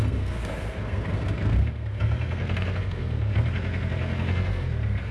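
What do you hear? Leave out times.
Off-road vehicle's engine running at low revs, a continuous uneven low rumble.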